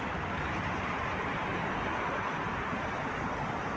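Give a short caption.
Steady city road traffic: cars and a coach passing on a multi-lane street.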